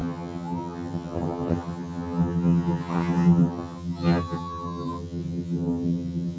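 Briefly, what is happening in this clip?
Uneven wind buffeting the microphone aboard a small boat on the water, rising and falling in gusts, with faint distant voices.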